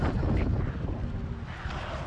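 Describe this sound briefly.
Wind buffeting the microphone of a camera on a moving electric dirt bike, over steady road and traffic noise.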